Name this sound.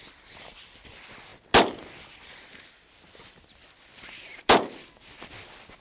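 pistol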